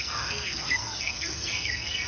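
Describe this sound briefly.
Wild birds chirping and calling all around over a steady high drone.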